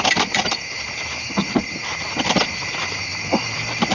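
Crickets chirping steadily, with a few scattered knocks and rattles of handling; the loudest is a single sharp knock a little under two seconds in.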